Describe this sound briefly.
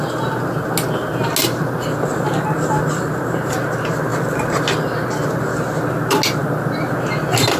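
Vintage black sewing machine stitching rapidly along a fabric collar strap.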